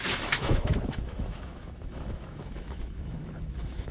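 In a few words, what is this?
footsteps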